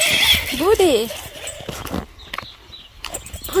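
Domestic cat in a defensive stance toward a dog: a hiss, then about a second in a short yowl that rises and falls in pitch.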